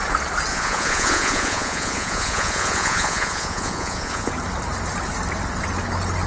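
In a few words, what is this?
stream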